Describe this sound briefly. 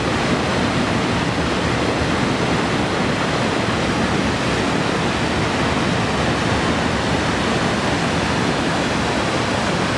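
Waterfall pouring over rock ledges into a plunge pool: a loud, steady rush of falling water.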